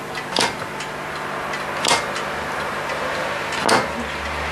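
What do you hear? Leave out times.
Phonola 567 tube radio's waveband switch being turned.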